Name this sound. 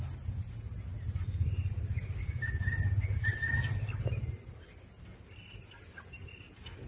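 bird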